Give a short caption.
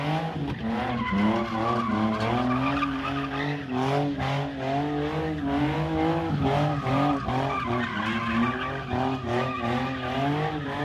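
Nissan 350Z's V6 engine revving hard, its pitch rising and falling over and over as the car does donuts. The rear tyres squeal and spin against the pavement throughout.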